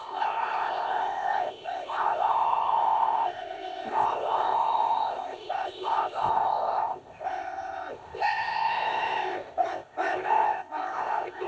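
A group of men shouting and chanting together in celebration: loud, drawn-out cries with short overlapping yells between.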